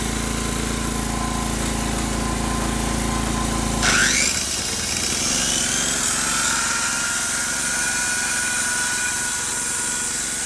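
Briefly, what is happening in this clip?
A 3400-watt portable inverter generator running steadily on its freshly cleaned carburetor.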